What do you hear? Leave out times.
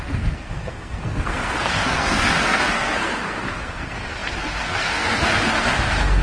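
Small waves washing onto a stony shore, with wind buffeting the microphone.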